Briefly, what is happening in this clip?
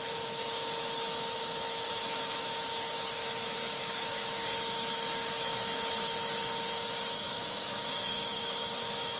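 Vacuum cleaner running steadily through a hose with a brush attachment: an even rush of air with a steady motor whine.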